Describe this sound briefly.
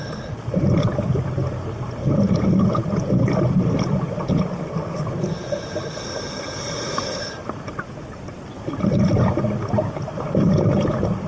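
Scuba diver breathing through a regulator underwater.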